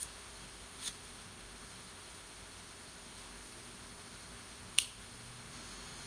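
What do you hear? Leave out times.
Scattered short, sharp clicks and snaps of the door handle's trim pieces being fitted by hand.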